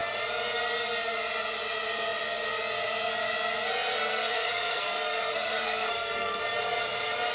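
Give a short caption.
Racing quadcopter's four Emax MT2204 2300KV brushless motors spinning Gemfan 5x3 three-blade props in flight: a continuous layered whine whose pitch rises and falls with the throttle.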